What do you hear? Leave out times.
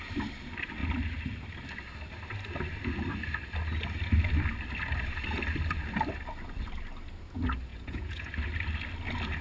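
Paddleboard being paddled on calm water: splashing and lapping of water against the board, rising and falling unevenly, over irregular low rumbling and soft thumps picked up through the board-mounted camera.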